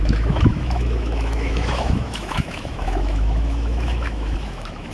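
Low, uneven rumble of wind buffeting the microphone, with a few small knocks from the phone being handled.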